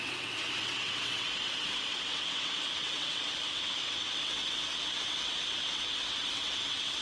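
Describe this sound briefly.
iQMS362 dry-cut masonry saw switched on.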